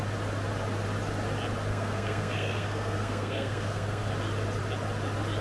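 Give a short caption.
Fokker 50 twin-turboprop at cruise, heard from the flight deck: a steady deep hum from the six-bladed propellers over a constant engine and airflow rush.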